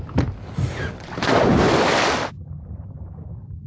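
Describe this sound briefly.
A knock.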